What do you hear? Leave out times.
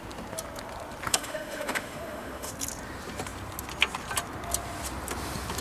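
Hands working in an engine bay: scattered metallic clicks and clinks of tools, wiring and parts being handled.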